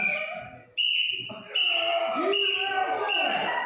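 People's voices in a large hall, with four short high steady tones from about a second in, evenly spaced about three-quarters of a second apart.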